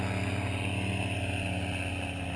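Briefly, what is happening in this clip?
Airboat engine and propeller running.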